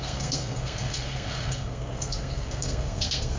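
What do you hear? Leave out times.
Shower water pouring and splashing over a wet baby monkey as a person's hands rinse it, with frequent short, sharp splashes over a steady low rumble.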